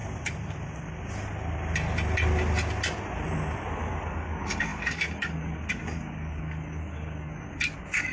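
Metal clinks and taps of a long screwdriver being levered against a clutch pressure plate and disc while the disc is centred before the plate is bolted up. The clicks come in small clusters, several at a time, over a low background hum.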